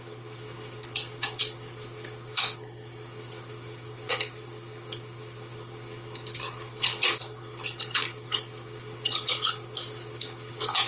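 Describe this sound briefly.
Scattered plastic clicks, taps and clatter of a laptop being taken apart by hand, as its bottom case comes off and the motherboard is lifted out.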